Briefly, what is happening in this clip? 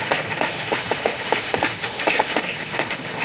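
Spinning fishing reel being cranked to wind nylon line onto its spool: a fast, even run of clicks from the turning reel.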